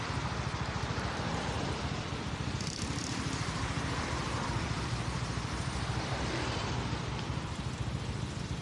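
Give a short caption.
Road traffic noise: a steady rumble of motor vehicles, swelling several times as vehicles pass.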